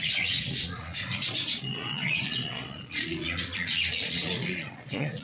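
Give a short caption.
Birds chirping.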